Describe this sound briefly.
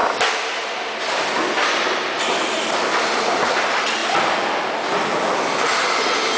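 Factory production-line machinery running, with steady mechanical clatter from the conveyors carrying wooden pallets and a few clanks.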